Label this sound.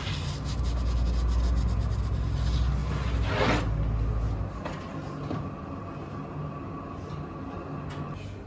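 scraping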